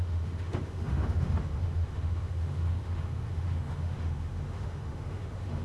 Rathauspassage elevator to parking garage
getting into and taking the elevator up to the parkplatz top floor, Aporee workshop
Germany, 2 February 2010